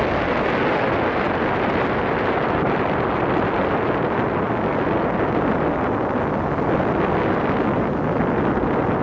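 Steady rush of airflow over the microphone of a paraglider in flight, an even, unbroken wind noise.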